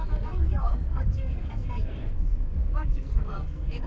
electric tram, kamakura, japan - ride